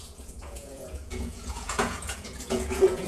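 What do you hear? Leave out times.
Stainless steel bowl and pot clanking as boiled meat and stock are poured from the bowl into the pot.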